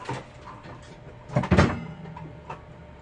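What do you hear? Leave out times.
Compressed air rushing from a blow gun over the steady hum of a running motor, blowing powder-coat powder off a workbench.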